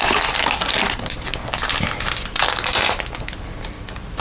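Foil trading-card booster pack wrappers crinkling as they are handled, dense for the first three seconds and quieter near the end.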